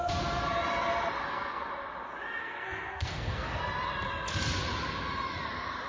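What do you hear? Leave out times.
Kendo sparring: drawn-out kiai shouts, and about five sharp impacts of stamping footwork and bamboo shinai strikes, with reverberation from a large hall.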